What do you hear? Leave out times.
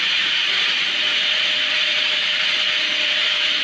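Electric angle grinder running steadily, its disc grinding away the fibrous husk of a sprouting coconut: a constant whine over a dense hiss.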